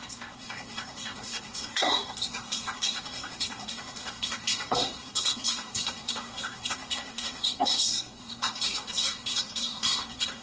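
Wire whisk beating waffle batter in a stainless steel mixing bowl: quick rhythmic strokes, about four a second, with a louder clack against the bowl three times, roughly every three seconds.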